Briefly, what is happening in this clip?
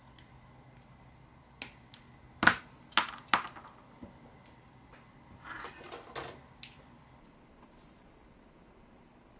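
Light clicks and knocks of small hard objects being handled and set down.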